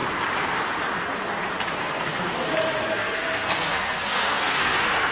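Ice hockey rink ambience during live play: a steady hiss of skate blades on the ice mixed with spectators' voices murmuring, with a few faint stick-on-puck clicks.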